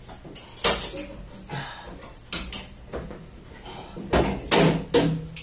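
Sharp knocks and clatter of tools being handled against a tumble dryer's bent sheet-metal top as vice grips and a wooden block are set up to straighten it. About five knocks, the loudest about half a second in and near the end.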